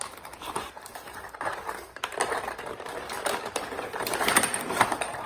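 Cardboard toy packaging being torn open and crumpled by hand, an irregular run of rips and crackles that grows busier about three and a half seconds in.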